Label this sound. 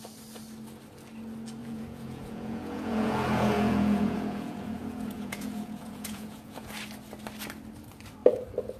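vehicle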